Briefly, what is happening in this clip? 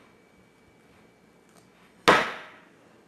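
A ceramic plate knocking against the tabletop as it is nudged with the face.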